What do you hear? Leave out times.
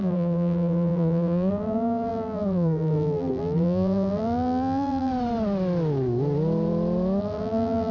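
Small quadcopter drone's electric motors and propellers whining.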